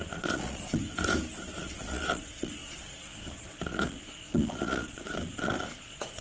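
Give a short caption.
White school chalk sticks being crushed and rolled into powder on a hard surface: faint, irregular crunching and scraping, a dozen or so short crunches.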